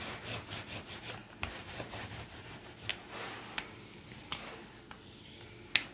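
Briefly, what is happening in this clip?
Hands kneading and pressing soft cottage-cheese dough on a floured worktop.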